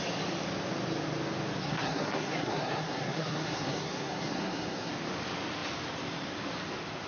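Steady background noise of a busy noodle shop with a traffic-like rumble, and a sharp clink of ceramic tableware about one and a half seconds in.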